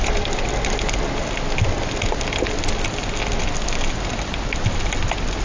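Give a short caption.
Underwater ambience over a rocky seabed: a steady crackle of many small clicks.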